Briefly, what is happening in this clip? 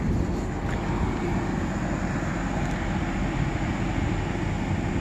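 The coach's onboard generator running steadily, a low even hum.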